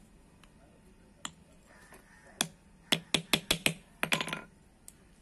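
Small hammer tapping on a drum-brake shoe braced on the head of an old engine valve, setting the rivets of a new brake lining. Two single sharp metal taps, then a quick run of about ten.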